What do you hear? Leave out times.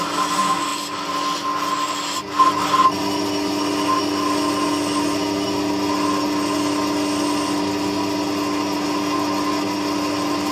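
Wood lathe running steadily while a turning chisel scrapes and cuts along a spinning bird cherry spindle, the cutting noise over the lathe's motor hum.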